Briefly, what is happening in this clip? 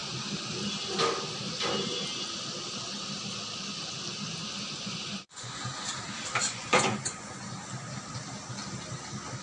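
Palm-fruit fritters (taler bora) deep-frying in hot oil in a metal wok, a steady sizzle throughout. Over it come occasional clinks and scrapes of a metal spatula and a wire strainer against the pan.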